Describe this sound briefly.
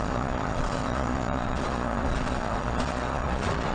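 Inside a 2018 Nova Bus LFS diesel city bus under way.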